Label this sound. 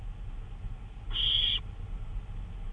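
barn owl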